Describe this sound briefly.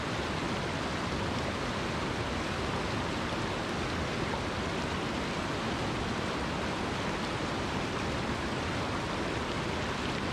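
Rocky mountain stream rushing over boulders and a small cascade, a steady, even rush of water.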